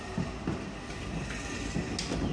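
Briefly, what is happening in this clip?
Plastic housing of an AC-style wall fan knocking and clicking against its wall bracket as it is hung: a few short, sharp knocks over a steady low rumble.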